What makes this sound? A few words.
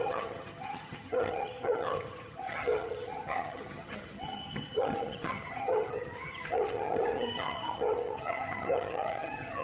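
animal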